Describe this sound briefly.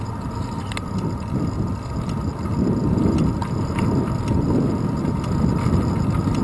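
Wind rushing over a handlebar-mounted action camera's microphone, with road rumble and vibration from a bicycle rolling on asphalt.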